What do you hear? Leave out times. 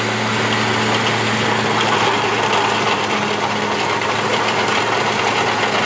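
Engine of a compact water-well drilling rig running at a steady, unchanging speed: a constant low hum under a dense mechanical clatter.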